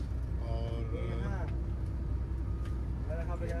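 Steady low rumble inside a double-decker coach, its engine idling, with people talking in the background about a second in and again near the end.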